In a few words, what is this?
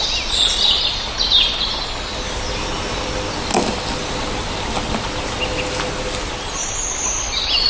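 whisk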